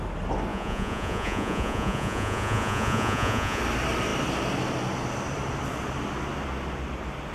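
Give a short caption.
City street traffic noise.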